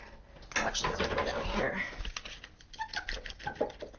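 A clamp being fitted onto a plywood frame piece and tightened: a series of light clicks and knocks of metal on wood, quickening into a run of sharp clicks near the end.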